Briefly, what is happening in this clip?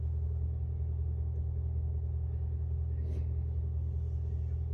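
Steady low hum at an even level throughout, with a few faint clicks and two or three short hisses.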